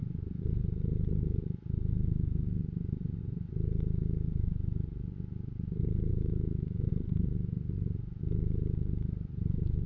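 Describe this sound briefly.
Domestic cat purring.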